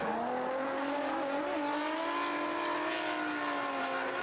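Two drift cars, a Nissan 350Z and a Nissan S13, with their engines held at high revs through a tandem slide. The note dips briefly at the start and then holds high and steady over the hiss of spinning tyres.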